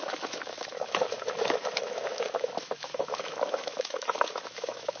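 Ripe blueberries stripped by hand from a cluster on the bush, pattering in a dense run of small clicks and taps into a plastic tub partly full of berries.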